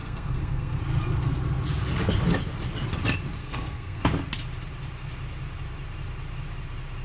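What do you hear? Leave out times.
Mercedes-Benz Conecto LF city bus's OM926LA diesel engine and ZF 6HP502 automatic gearbox heard from inside the passenger cabin: the engine note falls away to a low idle.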